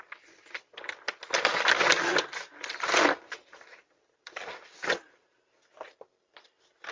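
Grocery bags rustling and crinkling as they are handled, in irregular bursts with scattered small clicks. The longest stretch of rustling comes about one to three seconds in, and a shorter one about four seconds in.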